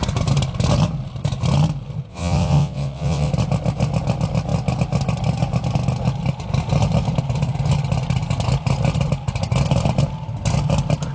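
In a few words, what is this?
race car engine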